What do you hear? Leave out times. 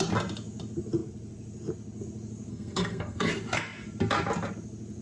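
A metal spoon scraping and clinking against a metal cooking pot in irregular strokes as masala is spread over the layered rice.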